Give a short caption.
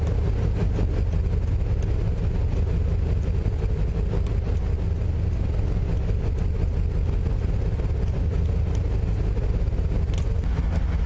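Steady low drone of a ship's engines, running at constant speed, with a fainter steady hum above it.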